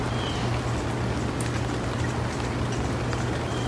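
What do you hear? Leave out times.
Steady rain falling on wet muddy ground and garden soil.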